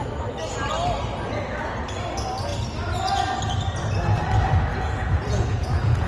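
Basketball game sounds in a school gym: the ball bouncing on the hardwood court, short sneaker squeaks, and spectators' voices, all echoing in the large hall.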